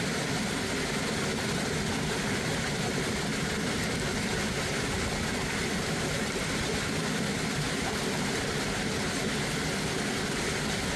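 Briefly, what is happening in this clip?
Steady rushing outdoor background noise, like running water or wind.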